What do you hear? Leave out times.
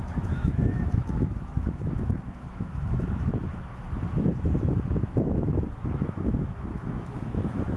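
Outdoor cricket-ground ambience.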